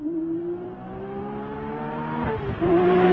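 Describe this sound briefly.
Porsche 997 GT3 with an AEPerformance tune, its flat-six engine accelerating hard toward and past the listener.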